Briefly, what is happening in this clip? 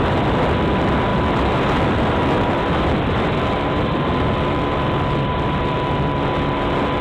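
Loud wind rush and motor noise picked up by a small camera riding on a radio-controlled model plane in flight.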